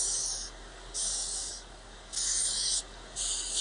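A flat-horned hissing cockroach hissing four times, each a short, high, airy hiss under a second long with pauses between. It is the disturbance hiss of an agitated roach reacting to being picked up and handled.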